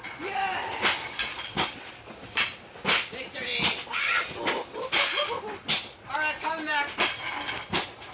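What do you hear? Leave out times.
Excited voices in short bursts of squeals and laughter, mixed with frequent sharp knocks and clicks.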